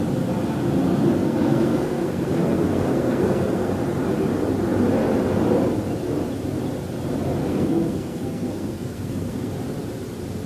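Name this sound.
vehicle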